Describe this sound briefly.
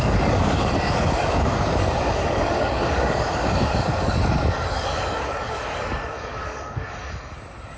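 A double-stack intermodal freight train rolls past with a steady rumble and clatter of wheels on the rails, while wind buffets the microphone.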